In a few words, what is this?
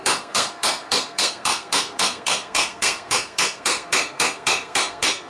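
hammer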